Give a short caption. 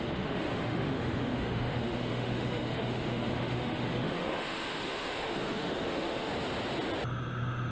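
Zlin 50 aerobatic plane's engine and propeller droning steadily, heard from the cockpit.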